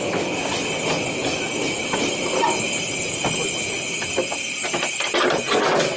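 Narrow-gauge train running, heard from an open carriage: wheels clicking over rail joints at a steady pace, with a louder clatter a little over four and a half seconds in.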